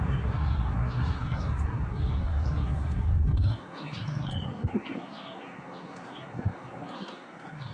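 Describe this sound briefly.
Small birds chirping over and over in short notes, over a steady low rumble.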